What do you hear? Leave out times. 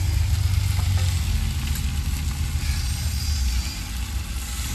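Cluster beans and potatoes sizzling as they fry in oil in a pan, with a spice mix just added. A steady low rumble runs underneath.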